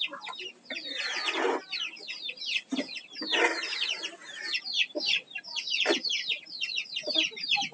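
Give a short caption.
Chickens calling continuously.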